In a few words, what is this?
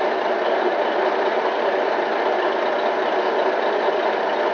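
diesel railcar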